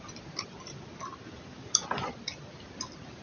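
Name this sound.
gum chewing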